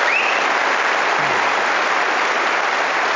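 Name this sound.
audience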